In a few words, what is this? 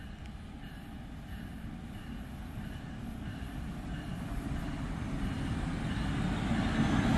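train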